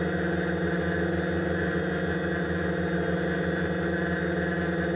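Quanum Venture quadcopter's electric motors and propellers droning steadily while it hovers, heard from the camera mounted on the craft, a buzzing hum of several steady tones.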